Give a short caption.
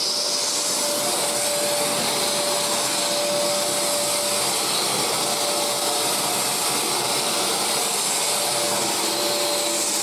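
Maytag Satellite hover vacuum cleaner with a 2000-watt motor running steadily: a constant high motor whine over a rush of air as it floats on its air cushion.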